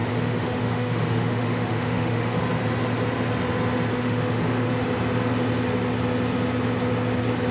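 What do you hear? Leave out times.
John Deere 9870STS combine's diesel engine running steadily as the machine creeps forward and turns, an even mechanical drone with a faint steady whine above it.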